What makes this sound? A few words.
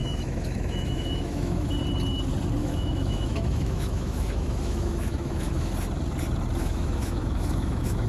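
reversing alarm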